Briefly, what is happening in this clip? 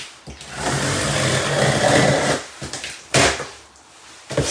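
A cardboard shipping box being opened and handled: rustling and scraping of cardboard with several sharp knocks.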